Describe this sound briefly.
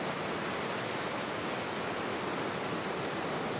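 Ocean surf washing onto the beach.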